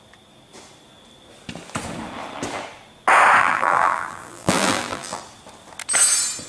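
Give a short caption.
Several sharp knocks of bocce balls on an indoor court.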